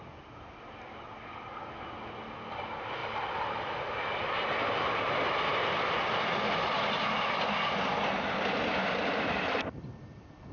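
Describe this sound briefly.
Class 158 two-car diesel multiple unit approaching and passing at speed: engine note and wheel-on-rail noise grow steadily louder to a peak as it goes by.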